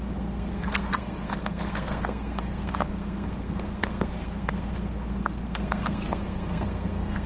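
Metal spoon stirring chopped ceviche in a plastic bowl: irregular light clicks and scrapes of the spoon against the bowl and through the wet mix, over a steady low hum.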